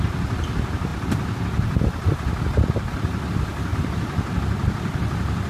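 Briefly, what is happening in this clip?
Low, uneven rumble of a pickup truck's engine running, mixed with wind buffeting the microphone.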